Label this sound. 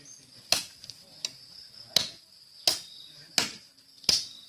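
knife chopping wood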